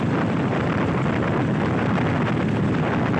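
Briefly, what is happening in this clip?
Passenger train running along the track, heard from an open carriage window: a loud, steady rumble of wheels on rails mixed with wind on the microphone.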